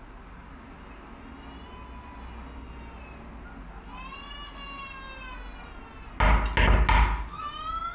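A cat meowing, long drawn-out meows, then three loud knocks on a door near the end.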